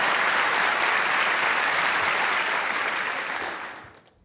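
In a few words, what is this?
audience applause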